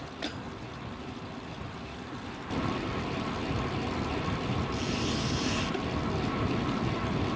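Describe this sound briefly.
Road bike on the move: tyre and wind noise, with the rear freewheel hub ratcheting in stretches and a few sharp clicks.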